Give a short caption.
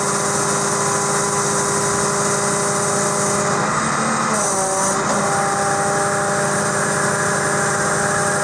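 A Scania R420 truck's inline-six diesel running with the PTO-driven hydraulics working the JOAB hooklift arm, a steady whine over the engine.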